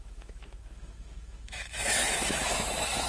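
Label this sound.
firecracker fuse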